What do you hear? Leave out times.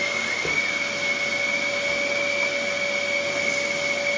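Dyson DC11 cylinder vacuum cleaner running steadily with a constant high whine over its rush of air, its turbo brush head pushed back and forth across a carpet rug.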